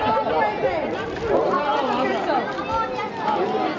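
Crowd chatter: many people talking at once in overlapping voices, steady throughout.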